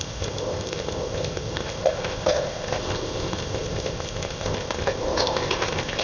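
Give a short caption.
Watery paper pulp being poured from a plastic jug into a mould in a metal sieve over water.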